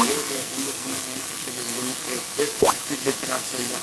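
Two faint, short plops that rise quickly in pitch, about two and a half seconds apart, over near silence.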